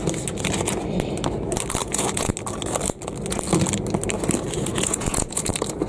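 Thin pink plastic wrapper crinkling and tearing as it is peeled off a LOL Surprise Under Wraps capsule, with irregular sharp crackles.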